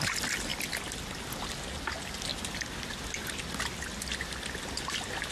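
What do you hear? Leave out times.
Shallow muddy water trickling.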